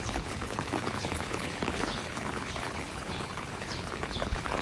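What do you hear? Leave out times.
Steady rain falling, an even hiss dotted with many separate drops ticking.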